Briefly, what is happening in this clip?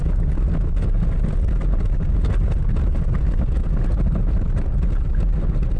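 Car driving over a dirt road with loose stones: a steady, loud low rumble of tyres and engine, with scattered small ticks of gravel.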